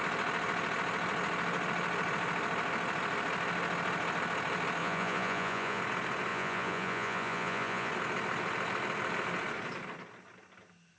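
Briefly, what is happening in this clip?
School bus engine idling steadily.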